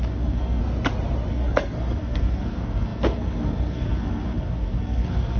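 Large knife cutting into the head of a giant bluefin tuna, the blade giving a handful of sharp clicks roughly a second apart, over a steady low hum.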